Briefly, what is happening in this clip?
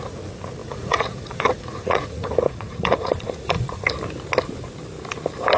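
Footsteps crunching over dry leaves and debris at an irregular pace.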